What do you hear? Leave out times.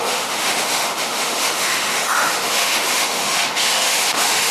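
Glitter-covered slime pressed and squished flat under both palms, giving a soft crackling hiss with scattered sharp little pops.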